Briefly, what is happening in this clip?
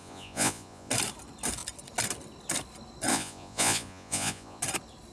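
A hand tool striking over and over.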